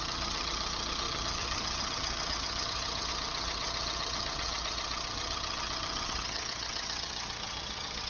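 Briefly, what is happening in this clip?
BMW N47D20 four-cylinder turbodiesel idling steadily, making the engine noise that the customer took for a stretched timing chain; the mechanic is not sure it comes from the chains.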